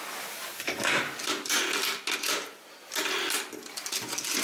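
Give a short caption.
Rotary dial of an old black Bakelite desk telephone being wound round and let run back, several times over.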